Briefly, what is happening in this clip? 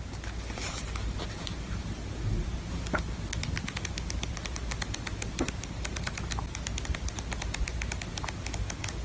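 Paper pages of a hand-drawn flipbook flicking one after another off the thumb, a rapid pattering run of tiny clicks.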